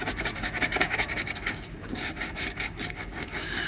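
Edge of a metal scratcher coin scraping the coating off a scratch-off lottery ticket in quick, repeated strokes.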